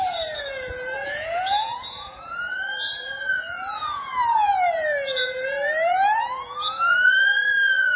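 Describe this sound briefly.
Patrol car sirens wailing.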